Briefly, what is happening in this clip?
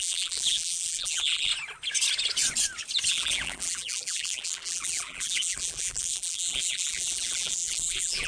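A flock of budgerigars chattering and chirping without a break, many birds calling over one another.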